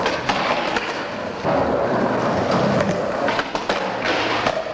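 Skateboard wheels rolling on concrete, with several sharp clacks of the board striking the ground and a grind of the trucks along a low bench.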